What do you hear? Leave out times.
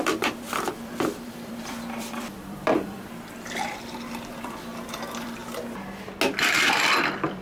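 Cups, utensils and containers clinking and knocking as a drink is prepared at a cafe counter.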